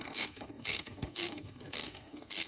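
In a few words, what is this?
ratchet wrench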